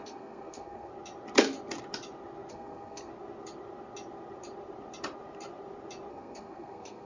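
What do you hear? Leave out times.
Sharp clicks of a Tektronix 475 oscilloscope's rotary front-panel switches being turned.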